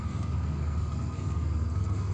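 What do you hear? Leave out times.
Air-conditioner outdoor unit running: a steady, loud low hum from the compressor and fan, with a thin steady whine above it.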